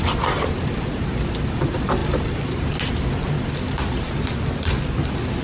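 A small utility knife cutting raw chicken thigh meat away from the bone on a wooden cutting board: faint wet squishing with scattered light ticks.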